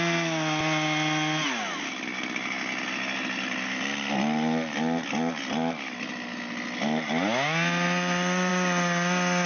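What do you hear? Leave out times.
Two-stroke Echo chainsaw cutting into a thick wooden beam: three long cuts with the engine held under load, and between them the engine drops off and is blipped up in short, quick revs.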